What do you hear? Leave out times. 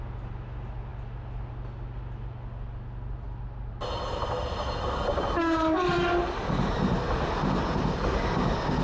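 Class 55 Deltic diesel locomotive passing at speed with its train.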